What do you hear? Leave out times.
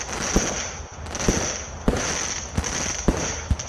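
Vivid Pyrotechnics Professor X, a 64-shot, 20 mm firework cake loaded with crackle, firing fast.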